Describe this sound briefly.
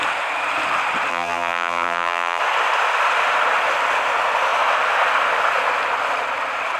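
Wheels rolling through shallow floodwater on a road, a steady hiss of water spray.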